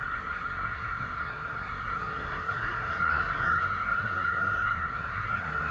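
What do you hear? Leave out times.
Motorcycle engine running at road speed, with wind and road rush, heard from a camera on the handlebars.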